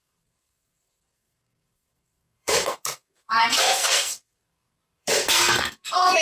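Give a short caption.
A Nerf Longshot CS-6 spring blaster being primed and fired.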